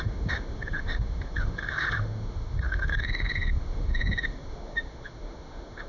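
Rainbow lorikeets calling softly while touching beaks: a quick run of short squeaky chirps, a harsher squawk about one and a half seconds in, then a buzzy trilled call that bends slightly upward and a shorter trill after it, with a few faint chirps near the end.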